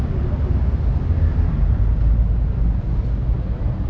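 Outdoor street ambience: a steady low rumble of road traffic, mixed with wind on the microphone.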